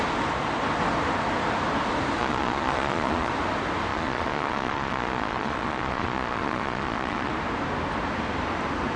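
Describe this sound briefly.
Steady road traffic noise from cars driving past on a busy road.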